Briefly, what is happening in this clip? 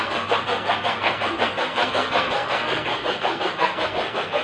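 A motor-driven machine running steadily.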